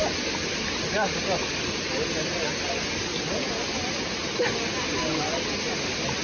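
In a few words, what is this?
river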